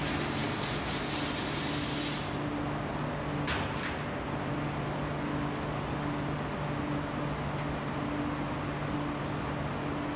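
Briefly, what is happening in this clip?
Steady steelworks machinery hum with a low drone whose upper note pulses on and off.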